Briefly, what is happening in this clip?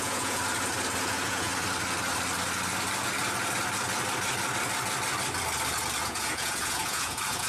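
Dirt-track street stock race car's engine idling loudly and steadily as the car is driven down off its trailer.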